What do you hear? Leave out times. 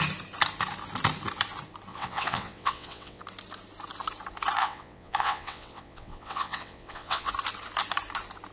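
Hard plastic toy locomotive being handled: irregular clicks, taps and knocks as it is lifted, turned over and its battery compartment cover is unclipped, with a couple of sharper knocks against the table.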